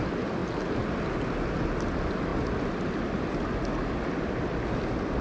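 Steady rush of a shallow river running over rocks and riffles.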